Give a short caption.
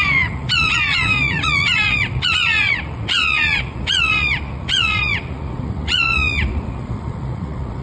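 Recently fledged red-shouldered hawks calling: a fast run of repeated shrill calls, each sliding down in pitch.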